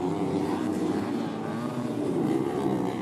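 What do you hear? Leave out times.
Modified underbone motorcycles racing on a dirt grasstrack, their engines revving up and easing off again and again, several overlapping at once.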